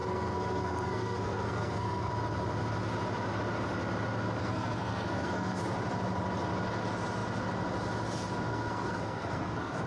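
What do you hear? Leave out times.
A train running through.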